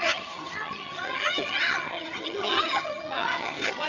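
Several young girls' voices chattering, laughing and squealing excitedly as they play a ball game, with a couple of short sharp taps among them.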